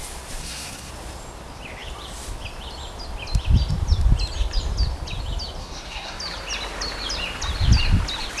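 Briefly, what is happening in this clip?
A songbird singing a long run of quick, high chirping notes.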